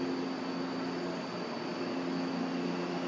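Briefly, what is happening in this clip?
Electric subway trains running through a station. Under it is a steady electric hum and whine.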